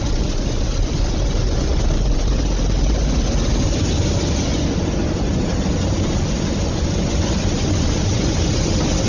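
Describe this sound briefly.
Class 33 diesel locomotive engine running steadily while the train stands at the station.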